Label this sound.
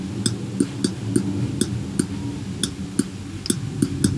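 stylus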